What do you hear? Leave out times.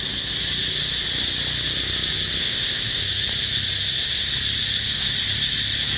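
Insect chorus: a steady high-pitched drone of crickets or similar insects that holds unchanged throughout.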